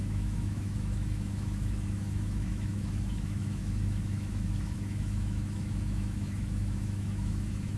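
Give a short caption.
Aquarium filter running: a steady low hum with a constant wash of pouring, trickling water.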